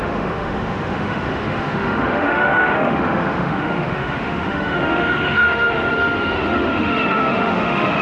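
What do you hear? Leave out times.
Boeing 737 jet engines at takeoff power, a loud jet roar building as the airliner rolls, lifts off and climbs past.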